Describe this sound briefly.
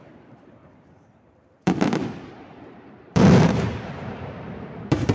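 Aerial firework shells bursting overhead: five sharp booms, each trailing off in a rolling echo.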